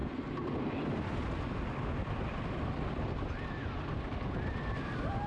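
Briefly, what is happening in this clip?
Lightning Racer wooden roller coaster train running at speed through curves: a loud, steady rumble of its wheels on the wooden track, with wind buffeting the on-board microphone.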